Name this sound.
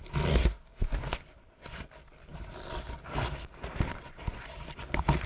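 parachute fabric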